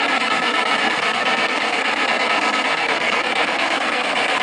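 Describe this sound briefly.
Spirit box (a radio scanner sweeping through stations) playing a steady hiss of static through a small handheld speaker.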